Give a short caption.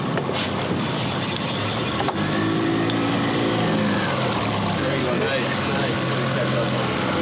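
Boat motor running steadily under wind and water noise.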